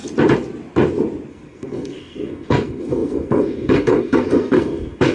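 Small children's toy drum slapped by hand on its printed drumhead: about ten uneven strikes, some in quick runs.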